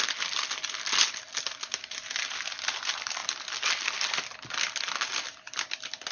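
Plastic packaging of frozen gyoza crinkling and rustling as the bag is torn open and the dumpling tray is pulled out; the crinkling dies down near the end.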